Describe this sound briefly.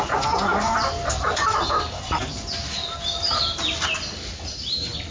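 A flock of desi chickens, mostly laying hens with a few roosters, clucking and calling on and off, with short sharp clicks mixed in.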